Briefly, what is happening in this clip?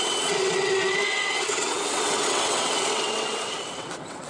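Bench drill press running, its bit boring into a metal workpiece with a wavering, squealing whine over the motor.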